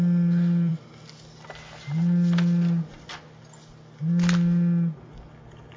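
Mobile phone vibrating with an incoming call: three steady low buzzes, each just under a second long, about two seconds apart.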